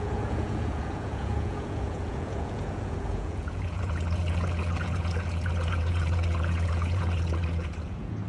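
Water trickling and splashing into a rock-edged garden pond. It grows louder about three and a half seconds in and fades near the end, over a steady low rumble.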